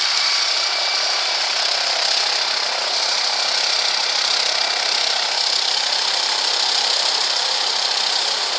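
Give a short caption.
Helicopter flying low and coming in to land close by, its turbine and rotor noise loud and steady throughout.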